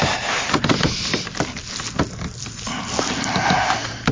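Irregular light knocks and clatter of a landed bass and fishing gear being handled aboard a kayak.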